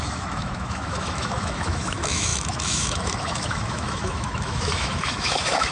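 Steady low rumble and water noise around a boat on a river, with two or three sharp clicks near the end.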